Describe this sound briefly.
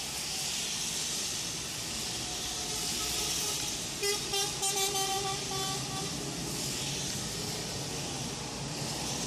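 Steady road noise of a car driving on a wet road, with tyre hiss and engine hum.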